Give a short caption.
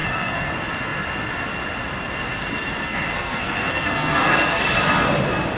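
Airbus A320's CFM56-5B jet engines at takeoff power. A high fan whine slowly falls in pitch during the takeoff roll.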